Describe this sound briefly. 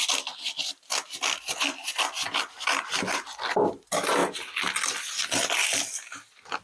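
Handling noises on a worktable: rustling, crinkling and tearing.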